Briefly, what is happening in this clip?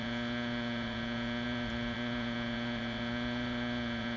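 Steady hum made of many fixed tones from a faulty generator, drowning out the outdoor sound.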